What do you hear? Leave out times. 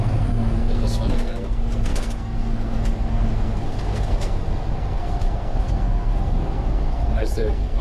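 City transit bus driving.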